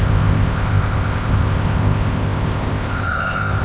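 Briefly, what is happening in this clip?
Steady, loud road noise from a moving motorcycle taxi in city traffic: engine, tyre and wind rumble heaviest in the low range.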